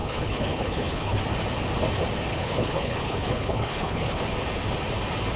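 Steady rumble and hiss inside a Shatabdi Express chair-car coach running at about 130 km/h, heard from within the passenger cabin.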